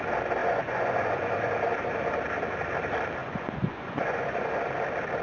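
Steady background drone of a mechanical kind, with two short clicks a little under three and a half seconds in.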